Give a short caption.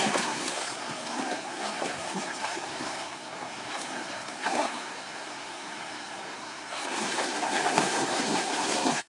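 Water splashing and sloshing as a dog wades and swims, in several louder surges of splashing.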